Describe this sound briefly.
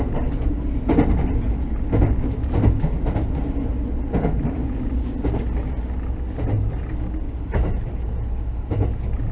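Interior running noise of a JR 683 series electric limited express: a steady low rumble with irregular clicks and thuds of the wheels over rail joints as the train runs into a station.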